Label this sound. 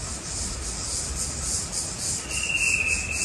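insect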